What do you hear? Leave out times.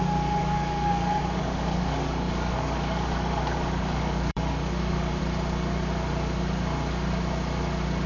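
Car engine idling while stationary, heard from inside the cabin: a steady low hum.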